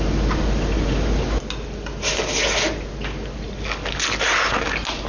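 Close-up eating sounds: soft chewing and biting of pasta in short bursts, starting about one and a half seconds in, with a sharp click near the end.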